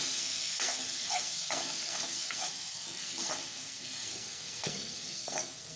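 A masala of tomato and ground spices with a splash of water sizzling in mustard oil in a metal kadai, being fried down. A steel spatula scrapes and knocks against the pan about once a second as it is stirred, and the sizzle slowly quietens.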